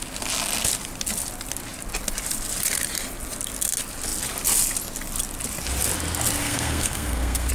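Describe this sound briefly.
Close-up eating sounds: crunching and chewing of puffed rice and fried snacks such as samosas and pakoras, with crackling as hands mix and scoop the dry puffed rice.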